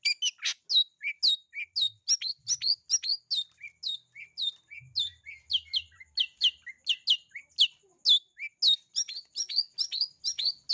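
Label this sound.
shrike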